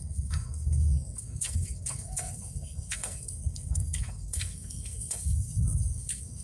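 Irregular sharp clicks and smacks, about two a second, from people eating grilled fish by hand, over a low steady rumble.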